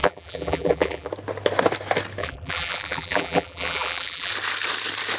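Plastic packaging crinkling and rustling as packets of bras are handled and pulled out of a cardboard box, with many short clicks and taps.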